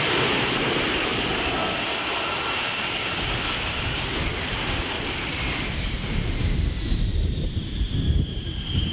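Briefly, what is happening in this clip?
F-35B Lightning II hovering in vertical-landing mode on its F135 jet engine and lift fan: a loud, steady jet roar.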